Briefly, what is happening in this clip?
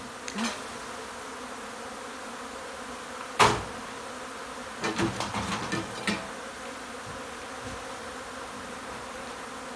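Swarm of honey bees buzzing steadily, a hum of several even tones. A few sharp knocks sound over it.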